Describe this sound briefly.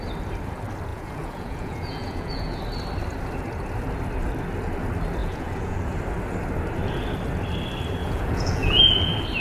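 Steady rush of flowing water.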